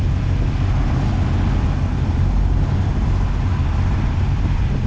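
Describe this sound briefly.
A trawler's diesel engine running steadily with a deep, even rumble.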